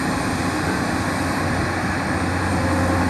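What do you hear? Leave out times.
Komatsu PC210 hydraulic excavator's diesel engine running steadily while it digs soil, a continuous low drone.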